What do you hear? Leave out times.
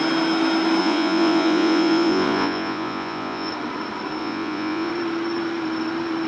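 Built-in electric air pump of an idoo inflatable air mattress running steadily as it inflates the bed, with a low hum and a high whine.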